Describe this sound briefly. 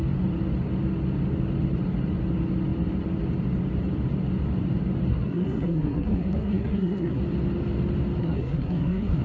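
Cabin noise of an Airbus A320 taxiing: the engines' steady low drone, with a constant hum under it.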